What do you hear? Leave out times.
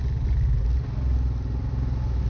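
Honda Foreman ATV's single-cylinder four-stroke engine running as the quad is ridden, engine speed rising and falling.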